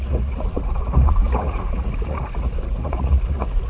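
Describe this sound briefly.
Sea water sloshing and slapping against a kayak hull in choppy water, with irregular splashes and wind buffeting the microphone.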